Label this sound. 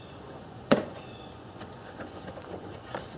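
plastic tab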